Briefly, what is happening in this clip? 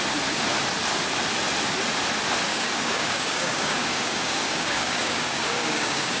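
Tall, narrow waterfall pouring down a rock face onto rocks: a steady, even rushing of falling water.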